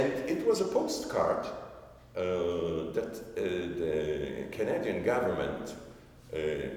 Rafael Blau tells the story of John Koch, an important figure in the revival of the synagogue
(Sony PCM D50)